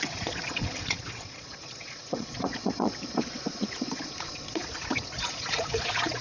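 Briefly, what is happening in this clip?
Water running from a hose over raw rabbit meat as it is rinsed by hand, splashing into a steel bowl of water, with many scattered sharp clicks.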